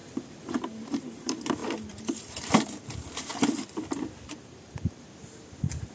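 A string of light, irregular taps and clicks.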